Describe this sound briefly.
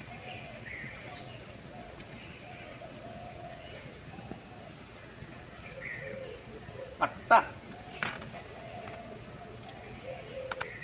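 Steady high-pitched chorus of forest insects, with scattered short calls in the background and one sharp click late on.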